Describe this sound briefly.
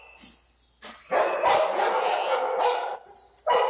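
Shelter dogs in their kennels barking loudly in runs of rapid, overlapping barks.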